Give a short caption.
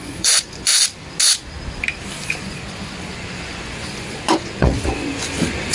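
Aerosol can of carburetor cleaner spraying into a trimmer carburetor's passages.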